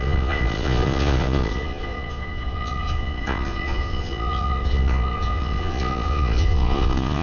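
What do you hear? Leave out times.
Level crossing warning bells ringing steadily while an NS yellow and blue double-deck electric passenger train passes at speed.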